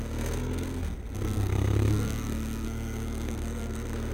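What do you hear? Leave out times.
BMW F800ST's parallel-twin engine through a Blue Flame twin-port exhaust with both baffles in, running at low revs in traffic.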